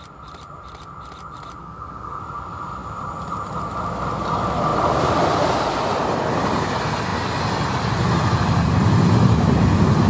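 An EP09 electric locomotive and its Intercity passenger coaches pass at speed. A steady high tone sounds as the train approaches, then it grows louder into a rush of noise about halfway through, followed by the rhythmic low clatter of the coaches' wheels going by close at hand.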